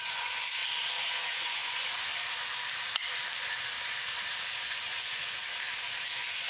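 Seasoned chicken thighs sizzling steadily in hot olive oil in a braiser as they are laid into the pan. The sizzle starts suddenly about a third of half a second in, and a single sharp click comes about halfway through.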